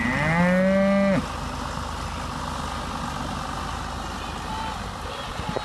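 A single moo from a bull, about a second and a half long. It rises in pitch at the start, then holds steady before cutting off.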